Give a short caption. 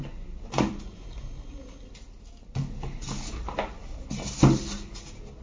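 Cardboard tablet box being handled: scattered taps, scrapes and rustles as it is turned over in the hands and its lid is pulled off.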